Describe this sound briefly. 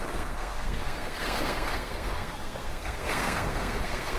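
Sea water rushing and splashing along the hull of a moving boat, with wind. The sound swells and fades irregularly.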